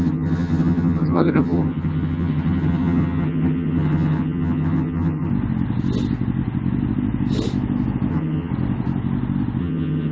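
Motorcycle engine running steadily at low revs while the bike creeps along in queued traffic.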